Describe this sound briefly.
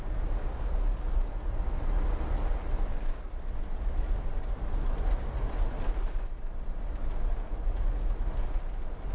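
Steady road and engine noise inside a motorhome's cab while it drives along at speed, with a deep constant rumble underneath.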